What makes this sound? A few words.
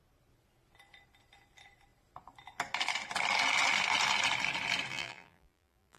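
food chopper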